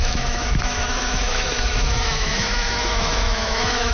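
Quadcopter drone's propellers buzzing steadily in flight just after take-off, weighed down by a smartphone tied to it.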